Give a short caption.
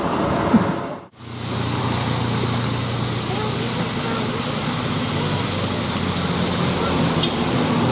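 Large bus engines running as buses pass on a hill road, a steady low drone with road noise.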